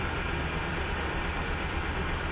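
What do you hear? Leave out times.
Garbage truck's diesel engine idling steadily, heard through a security camera's microphone with a constant hiss.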